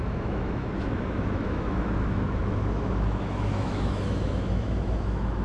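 Fast road traffic on a busy highway: a steady rush of cars and their tyres passing at speed, with one vehicle going by more loudly about three and a half seconds in.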